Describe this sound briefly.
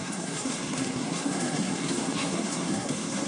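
Claas Dominator combine harvester running steadily alongside, a dense, even mechanical drone.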